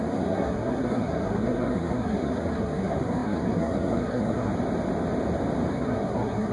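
Steady low rumbling noise inside the cab of a parked emergency vehicle with its engine idling, unchanging throughout.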